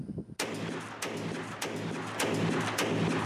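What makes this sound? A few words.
shotgun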